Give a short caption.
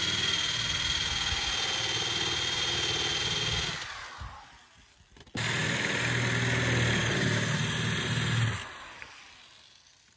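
Corded electric drill with a spade bit boring holes through a plywood subfloor sheet, in three runs.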